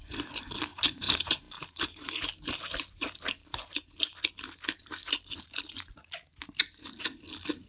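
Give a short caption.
Close-miked eating of malatang: wet chewing and smacking, with slurps as wide glass noodles are drawn from the spicy broth into the mouth.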